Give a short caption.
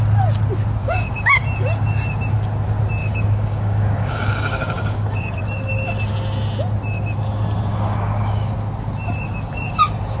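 A dog whining and yipping in quick high-pitched runs.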